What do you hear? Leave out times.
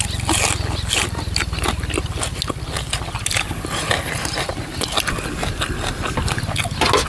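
Close-up eating sounds: wet chewing and smacking with many short, crisp crunches as raw green vegetables and green papaya salad are bitten and chewed, over a low steady rumble.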